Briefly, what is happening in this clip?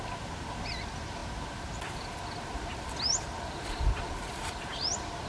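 A bird calling.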